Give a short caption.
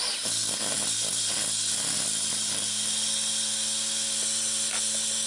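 Radio-controlled lawn mower built on an Arrma Granite Mega RC truck, running with a steady motor hum as it mows grass.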